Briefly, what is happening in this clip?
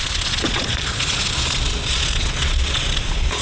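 Eggs frying on a hot griddle plate over a gas burner: a steady sizzle with many small pops.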